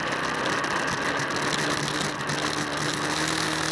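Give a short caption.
1999 Honda Fourtrax 300 ATV's single-cylinder four-stroke engine heard from on board while riding, its pitch rising and falling in repeated sweeps as the throttle is worked, over a steady noisy rush.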